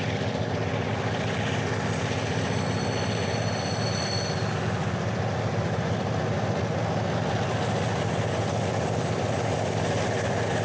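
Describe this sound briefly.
A diesel-hauled grain train led by locomotive 1601 comes closer and passes, the engines working hard and growing steadily louder.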